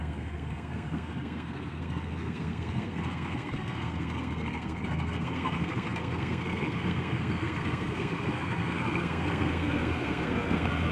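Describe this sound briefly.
Tracked rice combine harvester running under load while cutting and threshing rice.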